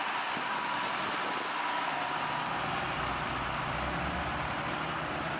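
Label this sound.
tractor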